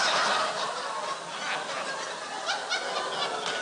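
Audience laughter dying away over about the first second, followed by a few scattered, short individual laughs from the crowd.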